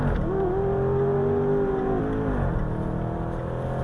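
Range Rover Sport SVR's 5.0-litre supercharged V8 heard from inside the cabin while driving. The engine note rises sharply as it is opened up, holds, then falls about two and a half seconds in and settles lower.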